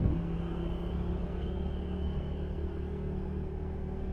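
Motorcycle engine running steadily at cruising speed, heard from on the moving bike, with road and wind noise underneath.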